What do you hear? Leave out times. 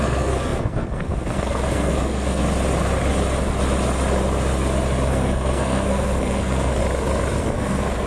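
Airbus EC175 twin-turboshaft helicopter hovering low and close: a loud, steady low rotor beat under dense engine and rotor-wash noise, with a thin high turbine whine running over it.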